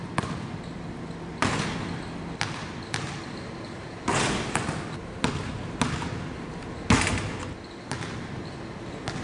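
A basketball being dribbled on a gym floor, irregularly spaced bounces that echo in the large hall, with one louder bang about three-quarters of the way through.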